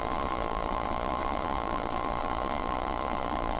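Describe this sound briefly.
Mercedes-Benz MBE4000 inline-six diesel engine idling steadily.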